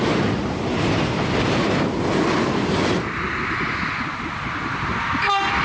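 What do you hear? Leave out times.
French trains sounding their horns, cut one after another.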